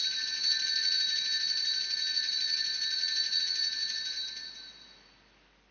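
Altar bells ringing: a cluster of small bells shaken continuously in a rapid, high metallic jangle that fades out about five seconds in. The ringing marks the elevation of the consecrated chalice.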